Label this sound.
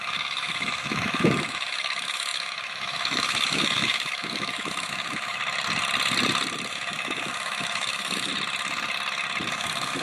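tractor engine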